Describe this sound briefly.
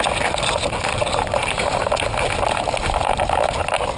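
Handling noise from an action camera mounted on a climbing dog's harness: a continuous run of irregular knocks, clicks and scuffing as the dog moves up a dirt trail.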